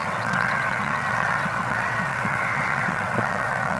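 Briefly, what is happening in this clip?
A flock of birds calling from the trees, many short, arched, overlapping calls throughout, with occasional dull thumps underneath.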